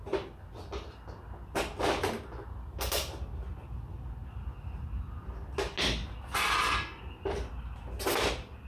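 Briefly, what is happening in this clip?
Plastic and metal parts of a photocopier being handled and pulled apart by hand.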